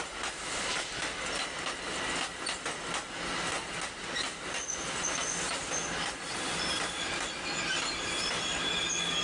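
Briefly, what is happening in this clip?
New Jersey Transit multilevel push-pull train passing: the wheels click steadily over the rail joints.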